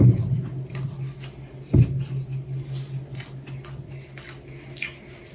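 Two dull thumps about a second and a half apart, followed by a low steady hum that fades, with faint soft clicks and squishes of chewing from someone eating a hamburger.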